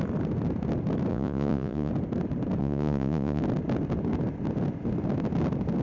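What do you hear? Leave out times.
Royal Enfield Himalayan motorcycle riding at highway speed: heavy, steady wind noise on the microphone over the engine and road noise.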